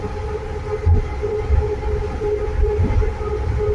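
Small passenger train running on its tracks, heard from on board: a steady, slightly pulsing motor whine over a low rumble, with a low thud about a second in and another near three seconds.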